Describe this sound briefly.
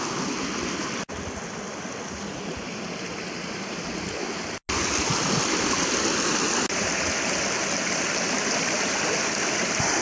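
Steady rush of a creek running over rocks. It breaks off abruptly a few times and comes back at a slightly different level.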